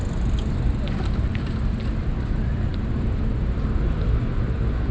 臺灣大學綜合體育館, Da’an Dist., Taipei City - Outside the stadium
Outside the stadium, There are activities performed within the stadium, The cries of the masses
Da’an District, Taipei City, Taiwan, 25 July 2015, ~19:00